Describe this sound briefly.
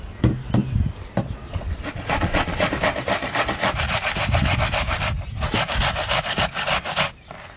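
Raw potatoes being grated by hand on a grater: a long run of quick, rhythmic rasping strokes with a few short pauses.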